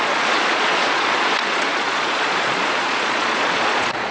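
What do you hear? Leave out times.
Köprüçay River rushing through rapids, a steady rush of white water.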